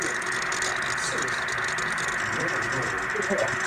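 Steady hiss with faint, distant voices under it.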